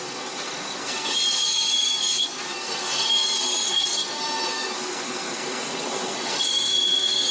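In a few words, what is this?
CNC router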